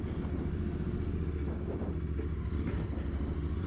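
Royal Enfield Interceptor 650's parallel-twin engine running steadily at low speed as the motorcycle is ridden slowly.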